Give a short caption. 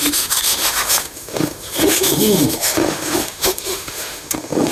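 Knife cutting meat and fat away from the ribs of a pig carcass: soft, irregular scrapes and clicks of the blade against flesh and bone.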